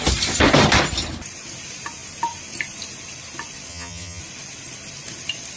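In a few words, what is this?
water tap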